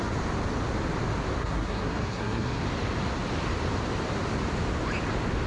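Ocean surf breaking on a beach: a steady wash of noise with a heavy low rumble, with wind on the microphone.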